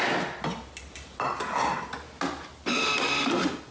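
A Thermomix turbo pulse chopping apple, dates, almonds and coconut chips, a short blade burst that stops about half a second in. Then come several clicks and knocks as the mixer's lid is unlocked and lifted off.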